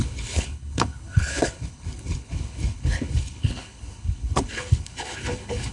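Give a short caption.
Wooden rolling pin rolling out dough on a floured wooden plank table: a low rolling rumble with about half a dozen sharp, irregular knocks as the pin strikes the tabletop.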